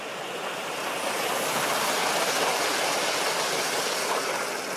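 Gauge 1 live steam locomotive running on the track, a rushing hiss that grows louder over the first two seconds or so and then holds steady.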